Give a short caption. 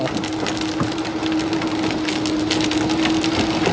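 Power Wheels battery ride-on toy car driving over asphalt: its electric drive motor whines at a steady pitch while the plastic wheels crackle and grind on the pavement. The sound grows gradually louder as the car approaches.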